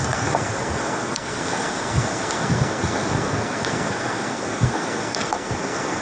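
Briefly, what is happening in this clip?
Steady outdoor hiss of wind, with scattered sharp clicks and taps as small painting gear is handled.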